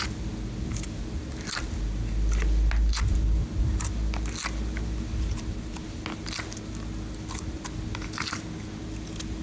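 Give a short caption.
Plastic ice cube tray clicking and crackling as it is flexed and blocks of slime are popped out of its cells, in irregular sharp snaps with a soft handling rumble now and then.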